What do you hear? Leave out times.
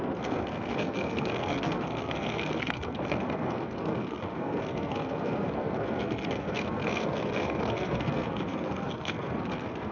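Wind buffeting the microphone over steady tyre rumble from a bicycle riding on a paved trail, with a few sharp knocks.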